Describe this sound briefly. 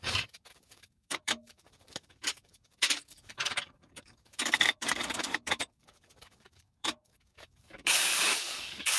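Knocks and clanks of a heavy steel smoker firebox being rigged with a lifting strap and hoisted.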